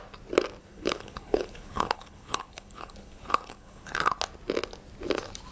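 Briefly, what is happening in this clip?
Close-miked biting and chewing of hard white chalk-like sticks.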